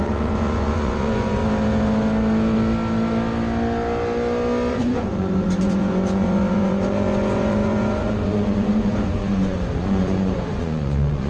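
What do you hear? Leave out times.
Toyota MR2 race car's engine heard from inside the cockpit, running hard at high, mostly steady revs. Its note falls and climbs again several times as the car slows for corners and picks up speed.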